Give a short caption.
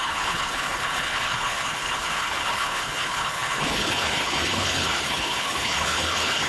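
A 1997 Nissan Altima's 2.4-litre four-cylinder engine running at idle with the cylinder-4 misfire that makes it run rough.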